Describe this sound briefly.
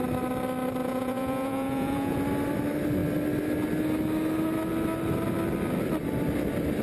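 Honda CB500 motorcycle engine running hard on a track lap, under a heavy rush of wind on the microphone.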